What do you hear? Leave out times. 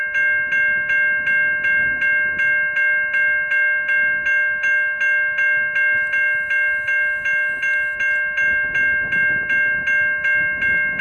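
A level-crossing bell rings steadily.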